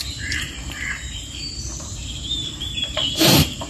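One short loud knock about three and a half seconds in, as a small dog eats dry kibble from a stainless steel bowl. Before it, a run of short high chirps about twice a second, over a faint steady high whine.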